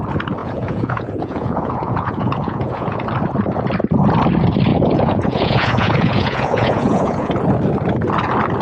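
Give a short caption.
KTM 1290 Super Adventure S being ridden on the road, heard from on board: wind rushing over the microphone masks the engine and tyre noise.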